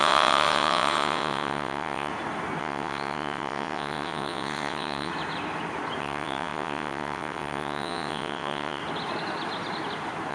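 A car driving off, its sound fading over the first couple of seconds. After that comes a steady outdoor background hiss with a few faint, short high chirps.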